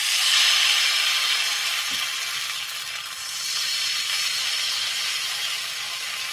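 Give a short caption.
Dosa batter sizzling on a hot flat griddle pan as it is poured and spread in circles with a ladle.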